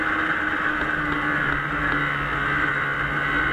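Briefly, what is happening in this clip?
Arctic Cat Bearcat 340 snowmobile's two-stroke engine running steadily while the sled travels along a snowy trail.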